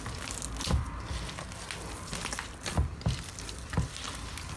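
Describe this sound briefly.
Soft, sticky pizza dough being mixed and kneaded by hand in a stainless steel bowl: irregular squelching and slapping, with a few sharper knocks.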